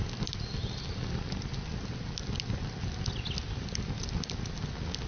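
Small campfire crackling, with irregular sharp pops over a steady low noise.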